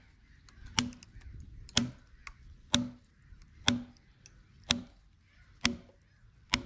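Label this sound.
hammer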